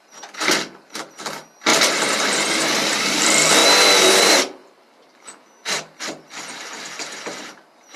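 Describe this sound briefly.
Ryobi cordless drill driving a self-tapping screw into a door hinge, run in trigger bursts.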